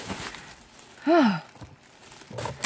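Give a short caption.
Crinkling of blind-bag wrappers and light handling knocks.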